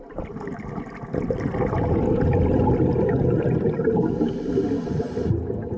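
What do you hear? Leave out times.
Scuba regulator breathing heard underwater.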